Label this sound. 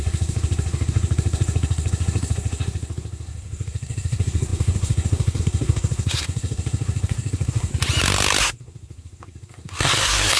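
power drill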